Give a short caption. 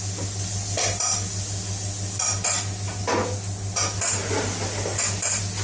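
A hand pressing and turning chicken pieces in a plastic tub of dry breadcrumbs.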